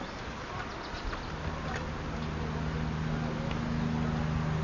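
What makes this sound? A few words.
motor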